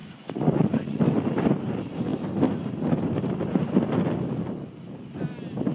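Steam vent of Yellow Funnel Spring hissing and churning: a loud, rough rushing noise with no steady pitch, mixed with wind buffeting the microphone. It swells about half a second in and eases near the end.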